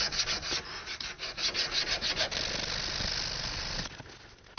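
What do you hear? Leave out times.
Hand sanding a forged steel knife blade with sandpaper.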